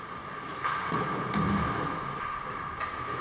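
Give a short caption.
Ice hockey play heard from behind the net: skate blades scraping the ice and sticks and puck clicking.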